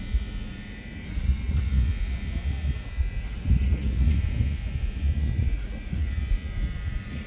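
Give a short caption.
A steady mechanical buzz, like a small electric motor running, made of several even tones, over uneven low rumbling.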